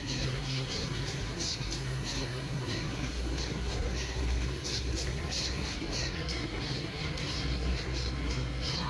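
Steady low rumble of match ambience with faint distant voices, dotted all through with many short, high chirps or squeaks at irregular intervals. A brief rising chirp comes near the end.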